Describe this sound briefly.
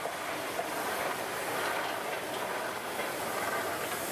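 Four-wheeled coal hopper wagons and a brake van rolling past, their wheels clicking over rail joints.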